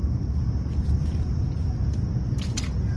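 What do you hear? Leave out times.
Steady high-pitched insect chorus over a low outdoor rumble.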